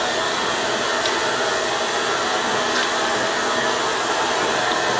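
Steady hiss of steam from a class 50 steam locomotive creeping slowly forward, with a couple of faint ticks.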